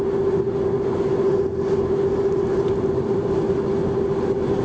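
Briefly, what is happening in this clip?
Steady noise of a car driving at highway speed, heard from inside the cabin: a constant droning hum over tyre and road noise.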